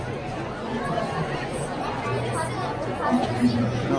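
Background chatter of people talking, over a low steady hum.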